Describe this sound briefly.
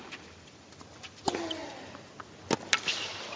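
Tennis ball struck by rackets in a rally on a hard court.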